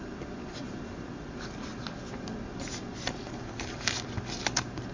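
A trading card being slid into a thin plastic penny sleeve: faint crinkling rustles and small clicks of the plastic, starting about one and a half seconds in and growing more frequent toward the end.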